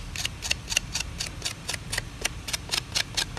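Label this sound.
clay scraping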